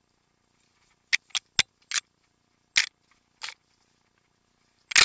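Short, sharp knocks and rattles at irregular intervals, about seven of them, the loudest near the end: a mountain bike and its mounted camera jolting over a rough, rocky trail.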